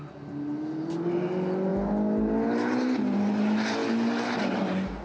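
Ferrari SF90 Stradale's twin-turbo 4-litre V8 accelerating hard, rising in pitch for about three seconds. The pitch then drops suddenly as the dual-clutch gearbox shifts up, and the engine holds and fades as the car sweeps past near the end.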